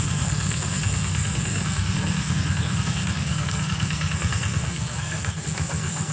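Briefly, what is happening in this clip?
A low engine hum running steadily, under a continuous high-pitched insect drone.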